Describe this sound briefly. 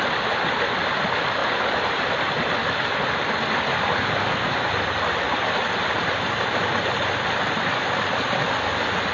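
Shallow rocky stream rushing and splashing over small cascades between stones: a steady, even rush of running water.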